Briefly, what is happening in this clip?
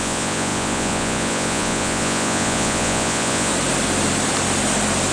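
Steady construction-site machine noise: a constant low hum under an even hiss, with no pauses or strikes.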